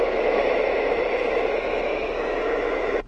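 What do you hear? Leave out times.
Steady hiss of static from a CB radio's extension speaker, squelch open on a channel with nobody transmitting.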